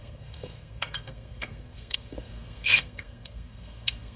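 Scattered light clicks and two short metallic clatters from handling a cordless impact wrench and fitting its socket onto a car wheel's lug nut, with the louder clatter near the end.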